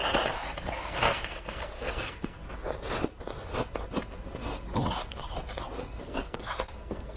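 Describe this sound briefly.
Close-up crunching and crackling of a foam ice cake bitten and chewed in the mouth, with teeth scraping across its hard shell.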